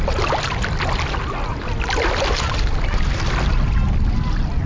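Shallow water sloshing and splashing among rocks, in short irregular splashes over a steady low rumble.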